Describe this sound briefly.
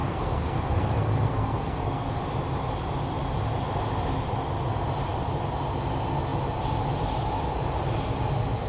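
Kawasaki Heavy Industries C151 metro train (GTO-VVVF traction) running through a tunnel, heard from inside the car: a steady low rumble of wheels on rail with a humming tone that drifts slowly in pitch.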